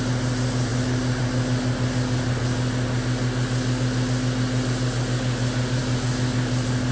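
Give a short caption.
Airbrush spraying paint with a steady airy hiss that swells and fades at times, over the steady low hum of its air compressor running.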